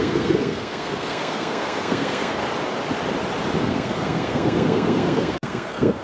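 Sea surf breaking and washing up the beach, mixed with heavy wind buffeting on the microphone. The sound drops out for an instant near the end.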